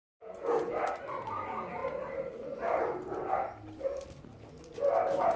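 Dogs barking and yelping in short bouts.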